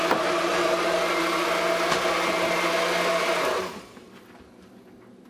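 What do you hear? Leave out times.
A kitchen appliance motor runs steadily with a hum and hiss.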